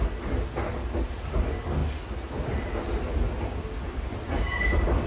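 Train running on the rails, heard from inside the passenger car: a steady low rumble with scattered wheel knocks. About four and a half seconds in, a short high-pitched wheel squeal comes and goes.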